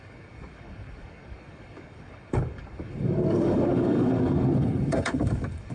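Sliding side door of a 2020 Freightliner Sprinter van being opened: a click as the latch releases about two and a half seconds in, a rolling rumble as the door slides back along its track, then sharp clacks as it stops fully open.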